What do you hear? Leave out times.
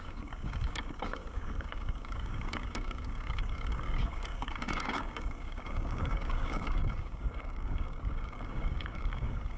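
Mountain bike rolling down a rough dirt trail: a steady rumble of tyres and wind on the microphone.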